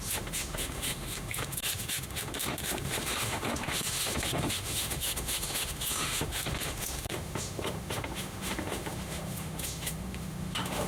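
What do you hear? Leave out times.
Scattered clinks and knocks of a stainless steel basin and a knife as a fish is handled and cut, with a few louder clanks among them.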